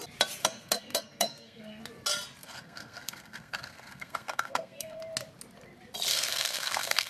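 Small crabs clicking and clinking on a steel plate as they are gathered by hand, then, about five and a half seconds in, a sudden loud sizzle as they go into hot oil in a metal wok and fry steadily.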